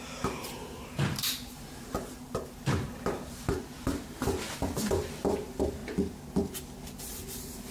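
Knuckles rapping on a painted interior wall: a series of sharp knocks in irregular groups that thin out near the end. It is a knock test to find solid, load-bearing sections, where the wall sounds full, like hitting rock, against hollow ones that sound empty.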